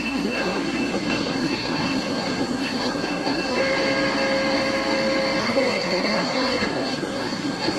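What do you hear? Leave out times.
O-gauge model steam locomotive running on three-rail track with a steady rumble of wheels.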